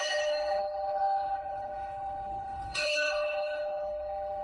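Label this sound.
gong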